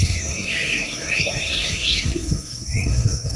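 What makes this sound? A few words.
birds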